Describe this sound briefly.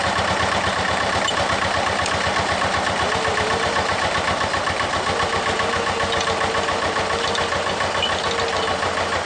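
The IHC Farmall DLD2 tractor's two-cylinder diesel engine idling steadily with an even, pulsing beat. A few light metallic clinks come from the tipping cart's tailgate and crank being handled.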